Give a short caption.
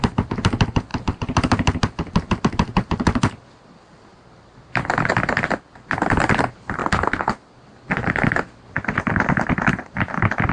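Fast typing on an AngryMiao Cyberboard mechanical keyboard fitted with lubed NovelKeys Cream linear switches and GMK keycaps.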